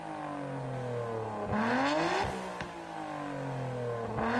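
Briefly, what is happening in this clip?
Nissan Skyline R34 GT-R V-Spec's RB26DETT twin-turbo straight-six revving through a Tomei titanium straight-pipe exhaust.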